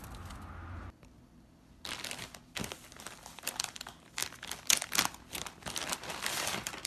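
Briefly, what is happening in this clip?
Packaging being opened and handled.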